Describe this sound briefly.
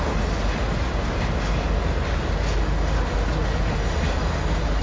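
Passenger carriages of a departing locomotive-hauled train rolling past close by, wheels rumbling and clicking steadily over the rails and points.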